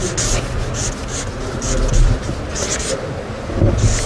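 Felt-tip marker writing on a flip chart pad: a run of short, soft strokes as letters are written on the paper.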